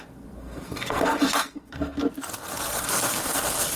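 A couple of sharp clicks from the plastic camera being handled and set down on a tabletop, then a clear plastic bag crinkling, louder over the last second and a half, as the power adapter cord is handled in it.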